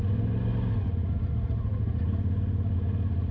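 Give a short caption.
Side-by-side UTV engine running steadily at low speed, a constant low hum heard from on board the vehicle as it creeps along.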